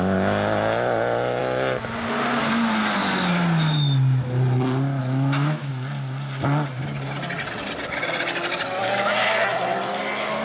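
Rally cars driven flat out, one after another: engines revving hard, rising in pitch, then easing off and dropping, with tyres skidding and gravel spraying.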